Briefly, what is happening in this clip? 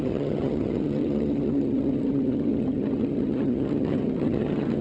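Vehicle driving at speed: a steady heavy rumble of road and wind noise with an engine note that rises and falls a few times.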